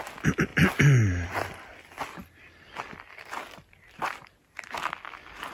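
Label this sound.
footsteps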